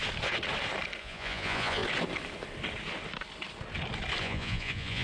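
Wind rumbling on the microphone, with irregular swells of hiss over it.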